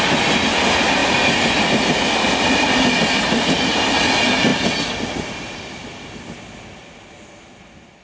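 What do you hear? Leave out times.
HŽ 1142-series electric locomotive and its passenger coaches passing close by.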